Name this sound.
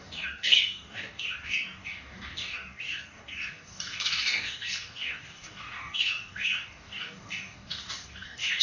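budgie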